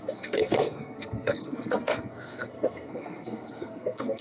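Small screwdriver working a slotted nut on a Zenit E camera's winding mechanism, unscrewing it: faint, irregular little metal clicks and ticks.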